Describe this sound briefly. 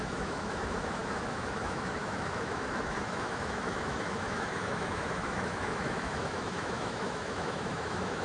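Small waterfall spilling over granite rocks into a creek pool, a steady rushing of water.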